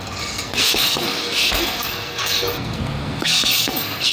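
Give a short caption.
Gloved punches and shin kicks thudding on a long leather Muay Thai heavy bag, a jab, cross, left hook and right kick combination repeated in two quick runs of strikes, with short hisses alongside.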